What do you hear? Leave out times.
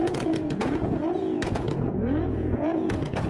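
Tuned Nissan GT-R R35's twin-turbo V6 blipped over and over through an aftermarket quad-tip exhaust.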